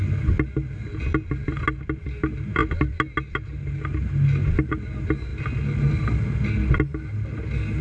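Outboard motor running under way on a small aluminium boat. A run of quick knocks comes about a half to three and a half seconds in, as the hull slaps on the waves.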